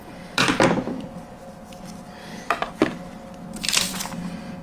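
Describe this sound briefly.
Scissors cutting through a belt strap with a few small snips.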